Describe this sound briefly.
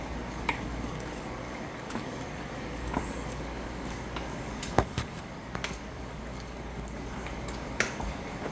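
Wooden spoon stirring a pot of soup.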